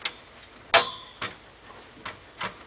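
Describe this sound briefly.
Scattered plastic clicks and knocks, about eight spread irregularly.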